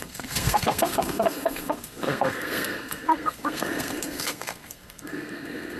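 Hens clucking while they forage, with a quick run of short clucks about half a second in and softer, lower clucking after it.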